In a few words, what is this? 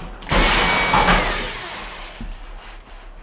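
power drill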